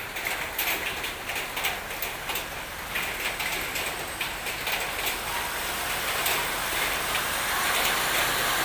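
Floodwater splashing and washing as a small car drives slowly through it toward the microphone, the sound growing steadily louder in the second half as the car comes closer. Small ticks and splashes of water close by run through it.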